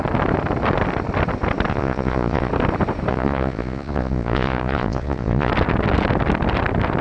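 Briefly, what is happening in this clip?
Wind buffeting the microphone of a motorcycle rider's camera, over the running of a Honda NC700's parallel-twin engine and tyre noise, at moderate road speed.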